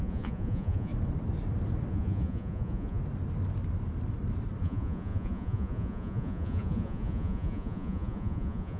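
Steady low rumble of wind buffeting the microphone, with a few faint clicks from cats eating off a metal dish.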